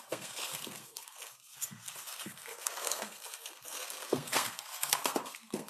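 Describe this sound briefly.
Plastic wrapping crinkling and cardboard packaging rustling as a water pump is unpacked from its box.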